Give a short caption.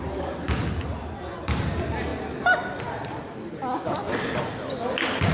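Basketball bouncing on a hardwood gym floor during free throws: a string of sharp bounces.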